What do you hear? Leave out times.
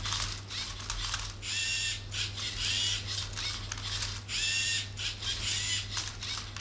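Lego Mindstorms robot motors whirring in quick bursts, each rising and falling in pitch, as the robot turns and tips a Rubik's cube, with clicking and rattling from the cube and plastic gears.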